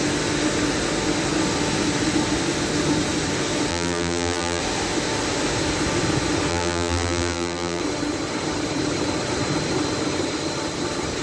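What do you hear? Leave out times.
Car wash blower dryer fans running: a steady rush of air with a constant hum.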